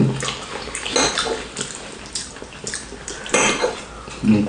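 Cutlery clinking against dishes during a meal, with two sharp clinks, one about a second in and a louder one a little past the middle. A brief vocal sound comes at the start and again near the end.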